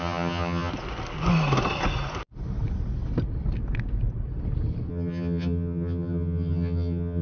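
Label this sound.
car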